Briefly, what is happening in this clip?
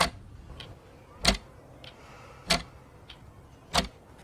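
Clock ticking slowly and faintly.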